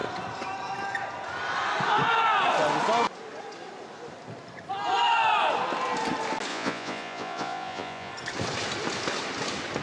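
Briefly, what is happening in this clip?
Badminton arena sound during a doubles rally: sharp racket strikes on the shuttlecock amid crowd noise.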